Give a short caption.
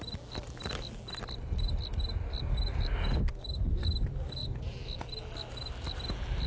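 Ambient sound-art piece.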